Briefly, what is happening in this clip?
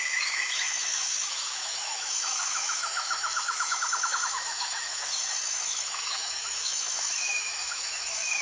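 Birds calling over a steady, high-pitched insect chorus that pulses evenly.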